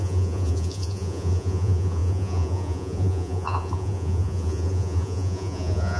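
Tomato puree poured into a simmering curry in an aluminium karahi, over a steady low hum and hiss, with a single clink about three and a half seconds in. A rooster starts to crow near the end.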